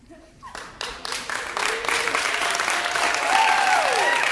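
Audience clapping that starts about a second in and swells into full applause, with a few rising-and-falling cheers near the end.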